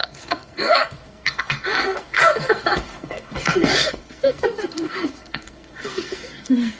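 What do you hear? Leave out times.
Two young women laughing and giggling in fits and bursts, with mouths full of dry saltine crackers.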